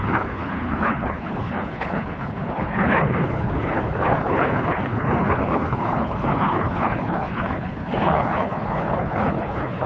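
Single-engine turbojet of a MiG-21 fighter flying past overhead: a loud, continuous crackling rumble that swells and eases as the jet climbs and turns.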